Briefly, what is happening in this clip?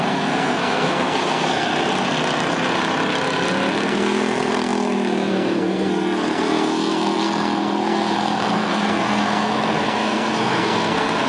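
Several dirt-track stock cars' engines running hard in a race, their pitches rising and falling over and over as the cars accelerate and lift.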